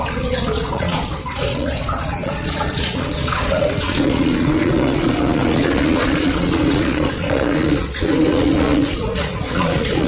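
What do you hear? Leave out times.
Kitchen tap running into a stainless steel sink, water splashing as hands rinse pieces of cut fish under the stream.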